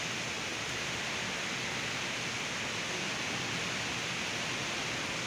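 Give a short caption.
Heavy tropical rain pouring down steadily, a dense, even hiss of downpour.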